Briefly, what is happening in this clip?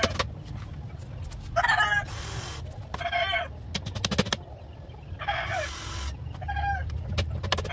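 Chickens clucking.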